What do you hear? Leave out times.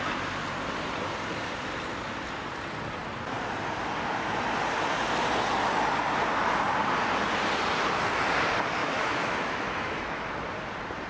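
Street traffic noise: road vehicles passing.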